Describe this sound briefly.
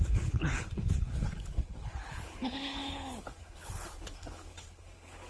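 Goats bleating: about five separate drawn-out bleats spaced through the clip.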